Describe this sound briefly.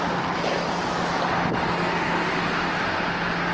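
Steady traffic and airport ground noise: cars passing on the perimeter road and distant aircraft engines.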